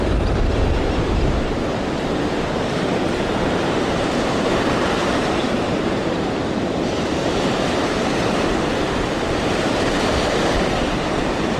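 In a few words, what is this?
ocean surf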